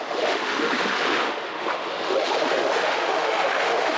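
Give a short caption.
Sea water rushing and splashing around a sailboat under way.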